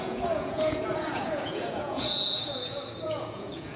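Echoing gym ambience: players' and spectators' voices carry in the hall, with a volleyball bouncing on the hardwood floor. A short, high, steady squeak sounds about two seconds in.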